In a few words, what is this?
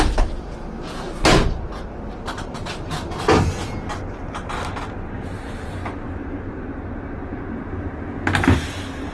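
bus door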